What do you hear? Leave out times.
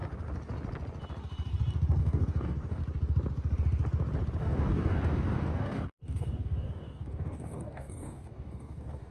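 Road noise from riding along a highway: wind rushing over the microphone over the steady low rumble of a vehicle engine.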